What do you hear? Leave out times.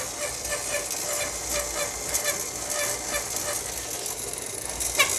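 Side-mounted MY1016 e-bike conversion motor running and driving the bicycle's rear wheel by chain.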